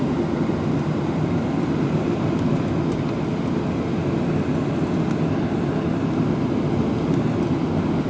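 Jet airliner cabin noise during descent: the steady, even sound of the engines and the airflow over the fuselage, mostly low-pitched.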